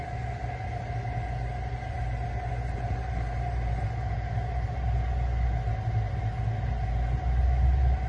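Steady mechanical rumble with a constant hum over it, as from a motor or machine running.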